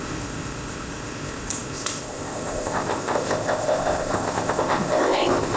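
Handheld butane torch held over wet acrylic paint to pop its surface bubbles: a faint steady hiss, with two sharp clicks about two seconds in. Soft wordless vocal sounds come in over it in the second half.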